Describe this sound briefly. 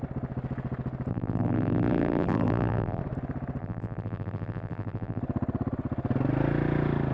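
KTM 690 Supermoto's single-cylinder engine running at low revs in slow traffic. It rises and falls in pitch several times as the throttle is opened and closed, with a few sharp cracks at the peaks.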